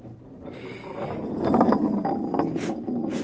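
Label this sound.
metal disc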